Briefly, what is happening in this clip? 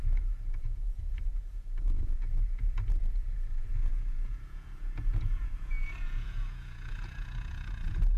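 ATV engines running as quad bikes pull away across muddy ground, under a gusting low rumble with scattered knocks and clicks from wind buffeting the microphone.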